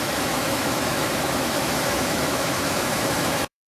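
Rushing water of a small waterfall pouring over rock ledges into a river pool: a steady, full hiss that cuts off suddenly near the end.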